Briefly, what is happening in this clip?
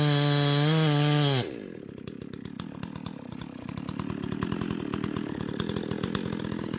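Husqvarna 254XP two-stroke chainsaw, muffler-modded, running at full throttle through an ash log, its pitch wavering as the chain loads in the cut.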